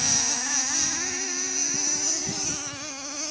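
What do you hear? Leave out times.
Small nitro (glow-fuel) engines of radio-controlled trucks running hard, their high-pitched buzz rising and falling as the trucks accelerate and ease off across grass.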